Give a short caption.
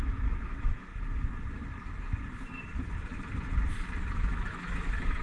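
Busy city traffic heard from a bicycle riding close behind a bus and cars: vehicle engines running over a steady low rumble.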